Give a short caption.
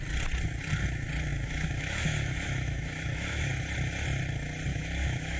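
ATC three-wheeler engine running while being ridden.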